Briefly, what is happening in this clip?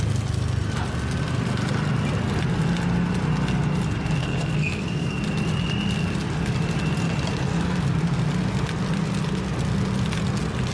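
Gas wok burner running with a steady low rush under frying rice and noodles.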